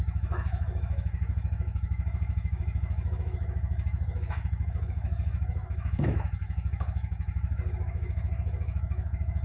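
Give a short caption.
Yamaha Mio motor scooter's engine idling steadily.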